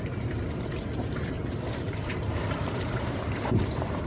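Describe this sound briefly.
Rainwater trickling and dripping steadily.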